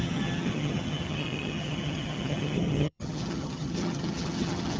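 Traffic on a wet road in heavy rain: a steady hiss of rain and tyre spray over a low rumble of vehicles. The sound drops out for a split second about three seconds in, then the hiss carries on.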